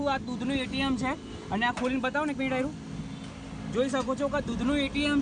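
People talking, with a steady low hum running underneath; the talk pauses briefly in the middle.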